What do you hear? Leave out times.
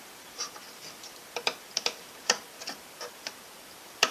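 Irregular light clicks and knocks of metal parts as a Ford Model T transmission band is pried and worked off its drum. About a dozen scattered taps.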